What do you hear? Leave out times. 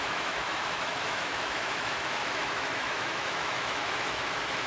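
Steady rushing cabin noise on the flight deck of an Embraer ERJ145 in cruise at 36,000 ft, mostly airflow over the cockpit, with no distinct engine tone.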